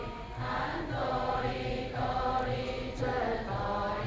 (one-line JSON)
{"title": "Mengjia Longshan Temple, 萬華區, Taipei City - Chant Buddhist scriptures", "date": "2012-11-03 08:39:00", "latitude": "25.04", "longitude": "121.50", "altitude": "9", "timezone": "Asia/Taipei"}